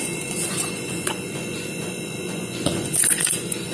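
A hand working a crumbly rice-flour dough mix in a steel bowl: a soft, steady rustle of flour being rubbed and squeezed through the fingers, with a few crisp crackling scrapes about three seconds in.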